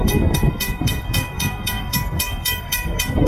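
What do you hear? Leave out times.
RACO mechanical railroad crossing bell ringing continuously with rapid, even strikes, the warning that a train is approaching.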